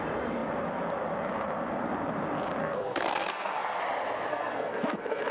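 Fighter jet, an F/A-18 Hornet, flying low past with the loud, crackling rumble of its engines. The sound changes abruptly about two and a half seconds in and again about four and a half seconds in, and after that a falling pitch is heard as the jet moves away.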